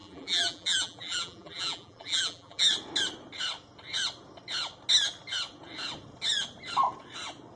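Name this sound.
bird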